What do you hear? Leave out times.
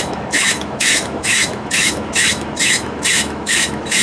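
Cut end of a carbon arrow shaft being squared on an abrasive arrow squaring tool.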